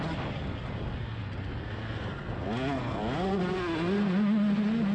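Dirt bike engine revving up and down under throttle while riding a hill trail: the revs sag in the first couple of seconds, climb sharply about three seconds in, and hold high near the end.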